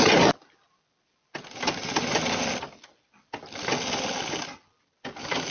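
Black domestic sewing machine stitching fabric in three short runs of about a second each, stopping between runs as the cloth is guided under the presser foot. A short, loud clatter comes right at the start.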